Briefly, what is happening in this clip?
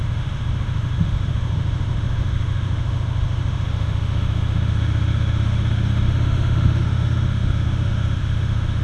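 Cruiser motorcycle engine running steadily at low speed, heard from the rider's seat.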